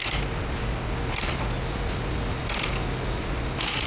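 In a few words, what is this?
metal mechanism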